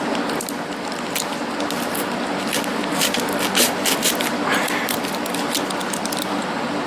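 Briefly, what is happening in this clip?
Red pen-style box cutter slitting the packing tape on a cardboard shipping box, with many sharp, irregular clicks and crackles of tape and cardboard as it is cut and handled.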